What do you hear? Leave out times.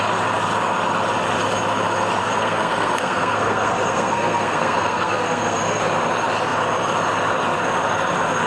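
Military helicopter hovering close by: a steady, loud rotor and engine noise that does not let up.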